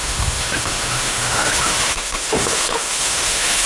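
Gyoza sizzling as they brown in an oiled nonstick pan on a gas burner, the steaming water cooked off. A few sharp clicks come through the sizzle in the first three seconds.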